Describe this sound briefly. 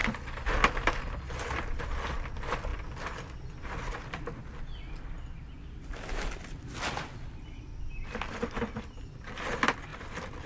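Lava rock poured from a bag into a plastic bucket.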